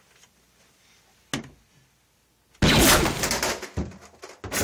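A single sharp knock about one and a half seconds in, then a loud crash lasting about a second, and a second shorter crash near the end: a door being struck and broken through.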